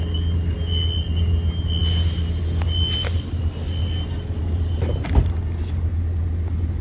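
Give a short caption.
Metrolink commuter train departing the platform, its engine running with a steady low rumble.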